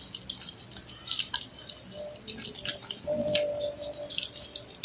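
A dog licking and mouthing a mango held in a hand: faint wet smacking and clicking sounds, with a short steady tone a little over three seconds in.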